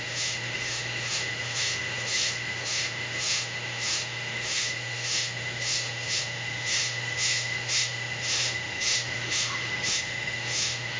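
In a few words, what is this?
broom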